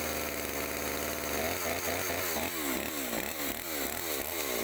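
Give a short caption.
Baumr-Ag SX72 72cc two-stroke chainsaw being pull-started.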